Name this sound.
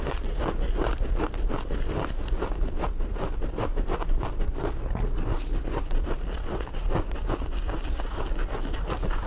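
ice chewing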